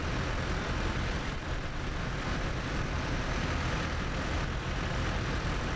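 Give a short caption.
Massey Ferguson tractor engine running steadily at low revs, a low even drone.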